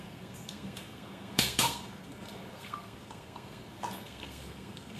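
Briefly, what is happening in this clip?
A large syringe and a plastic printer ink part being worked in a plastic dipper of water to flush out mixed ink: small splashes and plastic clatter with a few sharp knocks.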